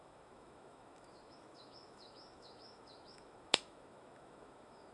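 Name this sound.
bird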